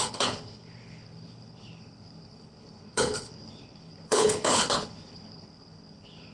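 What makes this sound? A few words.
serving ladle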